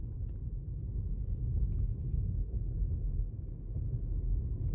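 Steady low rumble of a car driving at speed: road and engine noise heard from inside the moving vehicle.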